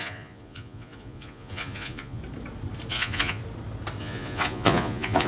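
Scattered light metallic clicks and clinks as a drill-driven cylinder hone is handled and drawn out of the bore of a Ford four-cylinder flathead block, with the drill stopped. A louder ringing clink comes about two and a half seconds in.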